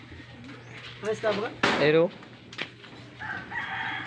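A rooster crowing, loudest about two seconds in, then a fainter, steadier crow beginning near the end.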